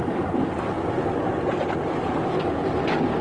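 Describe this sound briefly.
Steady low drone of a lifeboat's engine running alongside, with wind on the microphone and a few light knocks from handling on deck.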